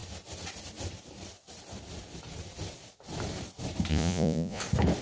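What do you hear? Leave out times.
Paint roller on an extension pole being rolled over a wall in irregular back-and-forth strokes, with short pauses and a few louder knocks.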